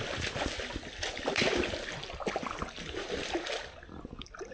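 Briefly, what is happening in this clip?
Water splashing and sloshing in irregular bursts, with a few sharp clicks.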